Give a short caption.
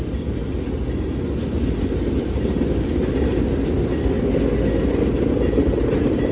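GE C40-8 diesel locomotive approaching and passing close by at the head of a freight train: a low engine rumble that grows steadily louder as it draws level, with faint wheel clatter on the rails.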